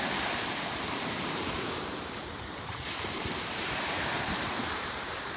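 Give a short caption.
Small waves breaking and washing up a sandy beach.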